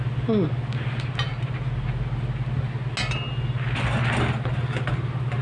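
Chrome-plated steel tubes of a dish rack frame clinking and knocking together as they are handled, with a sharp metallic clink just before the middle and a stretch of scraping and rattling near the end. A steady low hum runs underneath.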